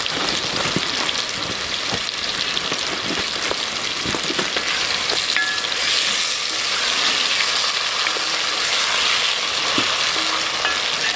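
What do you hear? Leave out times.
Shallow stream trickling over stones, with small splashes and drips as hands wash something in the water.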